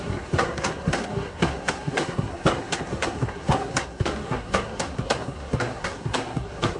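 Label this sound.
wooden wheel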